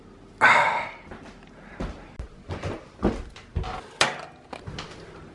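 A short, loud burst about half a second in, then scattered knocks and clicks of things being handled and footsteps on a wooden floor.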